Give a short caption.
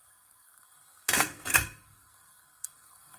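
Stainless-steel pressure cooker being closed.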